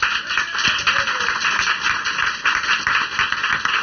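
Audience applause: many pairs of hands clapping irregularly, starting abruptly and keeping up steadily, in welcome of a panellist just introduced.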